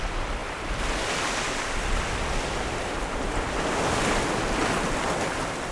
Sound of the waves, Very hot weather, In the beach
Zoom H6 XY
馬祖列島 (Lienchiang), 福建省 (Fujian), Mainland - Taiwan Border